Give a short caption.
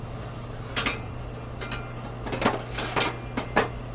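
Rummaging through parts by hand: scattered light clicks and knocks as items are moved about.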